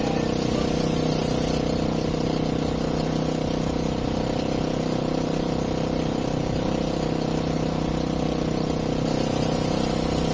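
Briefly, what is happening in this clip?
A small engine aboard an outrigger fishing boat running steadily at an even speed, with no change in pitch.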